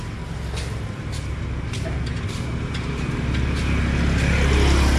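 A motor vehicle passing close on the street, its engine and tyre noise building to a peak about four and a half seconds in and then easing slightly.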